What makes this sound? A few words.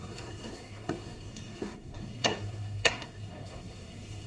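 stirring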